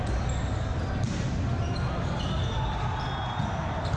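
Din of a multi-court indoor volleyball hall: volleyballs being struck and bouncing, sneakers squeaking on the court floor, and many voices, all echoing in the large hall. A sharper hit stands out about a second in.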